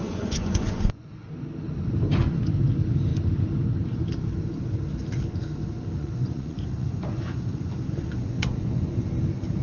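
A steady low rumble with scattered light clicks and ticks, from plastic fittings and pliers being worked loose. The sound drops out abruptly about a second in, then the rumble builds back and carries on.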